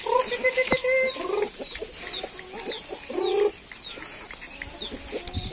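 Free-range mixed-breed chickens clucking, short calls of a few notes each in three bursts, with a low rumble near the end.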